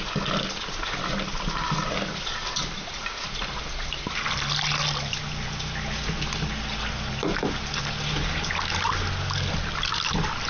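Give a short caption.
Hands washing chopped jackfruit seeds and jackfruit core in water in an earthenware pot, with water splashing and the pieces clattering against each other and the pot.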